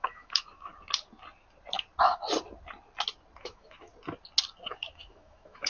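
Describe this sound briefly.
Close-miked chewing and lip smacking of soft braised pork belly. Irregular short clicks and smacks.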